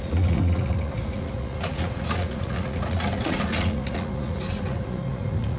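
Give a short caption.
Small clicks and taps from handling a phone's loosened back glass panel and setting it down on a work mat.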